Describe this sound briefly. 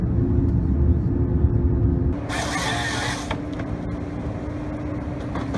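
Timber harvester's engine running with a steady drone.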